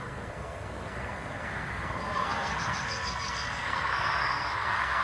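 A train approaching the level crossing: a steady rushing rail noise that grows louder. About two and a half seconds in, a quick run of high chirps, about eight a second.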